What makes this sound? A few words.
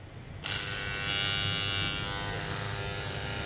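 impact wrench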